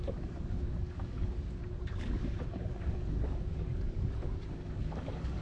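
Wind buffeting the microphone on an open bass boat: a low, steady rumble with a few light ticks. A faint steady hum drops out about halfway through.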